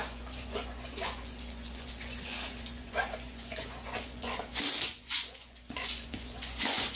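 Dog knocking a food-filled Kong Wobbler plastic treat toy around with its nose: a string of light knocks and rattles, with two louder clacks about five and seven seconds in.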